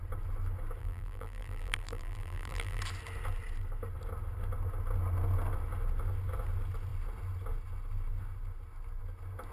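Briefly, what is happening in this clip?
BMW 335d driving on packed snow, heard from a camera mounted outside on its flank: a steady heavy low rumble of wind buffeting the microphone mixed with tyre and road noise.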